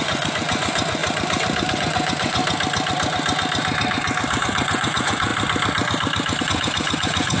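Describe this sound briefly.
Two-wheel hand tractor's single-cylinder diesel engine running steadily under load as it works a flooded rice paddy, with a rapid, even firing beat.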